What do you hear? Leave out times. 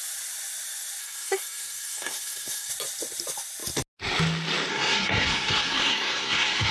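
Sliced onions sizzling in hot oil in a stainless steel pot, stirred with a spatula that scrapes and knocks against the pot.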